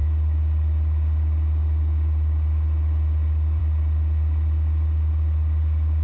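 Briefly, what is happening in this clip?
Cessna 172's piston engine and propeller running steadily in cruise flight, a loud, unchanging low drone heard from inside the cabin.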